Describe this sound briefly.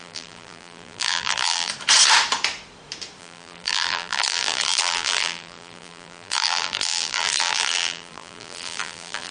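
Shells being pushed one after another into the magazine tube of a PPS M870 airsoft shotgun: clusters of quick metal-and-plastic clicks and clacks.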